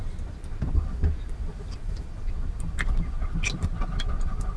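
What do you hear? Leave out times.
Spatula stirring runny salt-and-water slime in a glass bowl: scattered wet clicks and taps over a low rumble.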